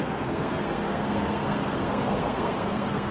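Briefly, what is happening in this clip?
Steady jet engine noise from an airliner climbing away after takeoff.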